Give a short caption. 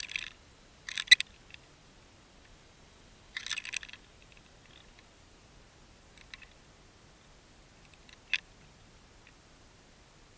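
Short clusters of rattling clicks over a faint steady hiss, heard underwater through a camera housing.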